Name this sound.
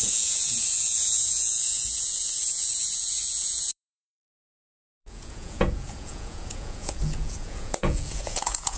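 wind-up toy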